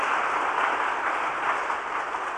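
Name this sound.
applause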